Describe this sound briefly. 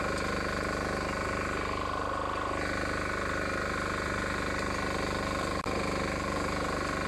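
Diesel engine of a Kisan Kraft power weeder running steadily under working load.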